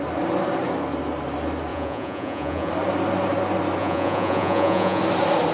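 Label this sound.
car engine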